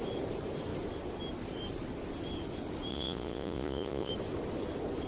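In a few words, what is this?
insects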